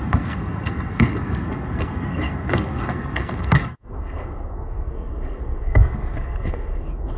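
Basketball bouncing on an asphalt court as it is dribbled: about five separate bounces at irregular spacing, the loudest shortly before the middle and about six seconds in, over a steady low background noise.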